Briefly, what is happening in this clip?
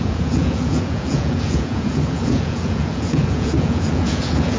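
Colored pencil scratching on paper in many short, quick shading strokes, over a low steady hum.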